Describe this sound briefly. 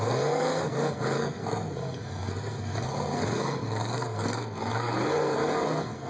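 Rock buggy's engine revving hard in repeated bursts as it claws up a rocky slope, its pitch swooping up and down with each blip of the throttle.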